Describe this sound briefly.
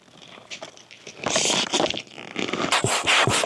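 Handling noise.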